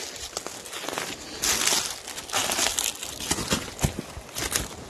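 Irregular crunching and crinkling of dry leaves and twigs on the forest floor, loudest about two seconds in.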